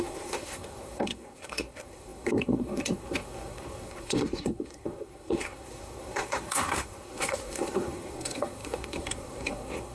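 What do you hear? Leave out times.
Irregular small clicks, taps and light metallic clinks of hands unscrewing and taking apart a boat engine's anti-siphon valve.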